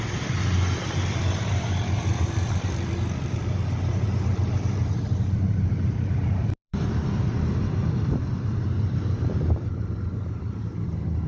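Steady low rumble of a car driving along a paved road, heard from inside the cabin: engine, tyre and wind noise. The sound cuts out completely for a split second a little past halfway.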